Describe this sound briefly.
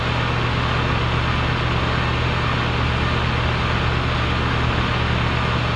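A compressor running steadily: a constant low hum with an even hiss over it, unchanging throughout.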